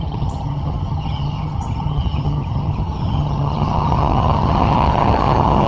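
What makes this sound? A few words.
outdoor ambience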